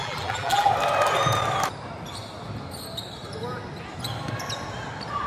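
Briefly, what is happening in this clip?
Basketball bouncing on a hardwood gym floor, with echoing voices and shouts from players and onlookers breaking in a few times.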